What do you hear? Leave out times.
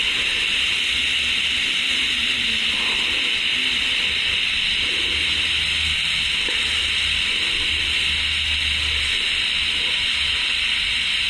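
Electric welding arc burning steadily on the ATV's swing arm, an even, continuous hiss with no breaks.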